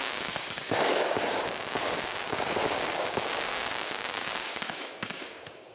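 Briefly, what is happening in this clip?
Crackling Crescendo, a 500-gram, 49-shot consumer firework cake, firing continuously: a dense, unbroken crackling from its crackling shells.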